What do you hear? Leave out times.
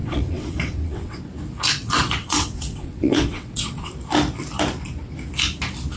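Close-up chewing and wet mouth sounds of a person eating beef curry with rice: irregular sharp mouth clicks, some louder than others.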